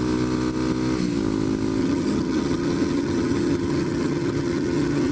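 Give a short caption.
Kawasaki KLX250SF's single-cylinder four-stroke engine through an aftermarket Muzzy exhaust, accelerating up through the gears. The engine pitch climbs and drops back at each of several upshifts.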